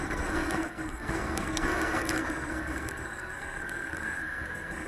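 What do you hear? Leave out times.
Motorcycle engine running under way, with a steady drone whose pitch drifts slowly up and down with speed, over wind rumbling on the helmet microphone.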